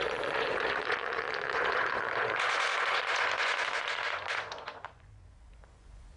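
A train of blue balls rolling and clattering along a wooden marble-run track, a dense run of quick clicks and knocks as they hit the wood and each other. It dies away about four and a half seconds in as the balls come to rest in the collecting tray.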